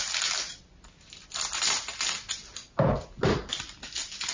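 Wrapper of a trading card pack crinkling and tearing as it is cut open and pulled apart, in several rustling stretches. Two dull knocks come about three seconds in.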